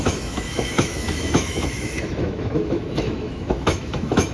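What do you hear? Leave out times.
Southeastern Class 375 Electrostar electric multiple unit running past on the station throat, with a steady rumble and a fast, irregular stream of wheel clicks over rail joints and pointwork.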